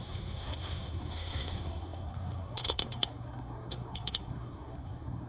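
Metal handcuffs clicking as a bobby pin is worked in the lock behind the back: a quick run of about six sharp clicks about two and a half seconds in, then four more a second later, over a low steady hum.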